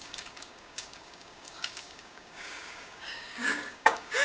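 Mostly quiet room with a few faint clicks, then near the end a sharp tap as hands come down on the table and brief muffled vocal sounds.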